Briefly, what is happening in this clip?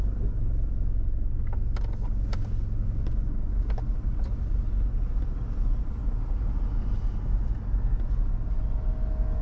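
A four-wheel drive rolling slowly along a dirt track: a steady low rumble of engine and tyres.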